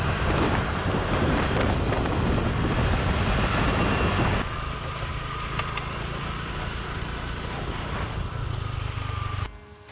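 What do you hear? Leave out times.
Two-wheeler riding on a dirt track: engine running under heavy wind buffeting on the microphone.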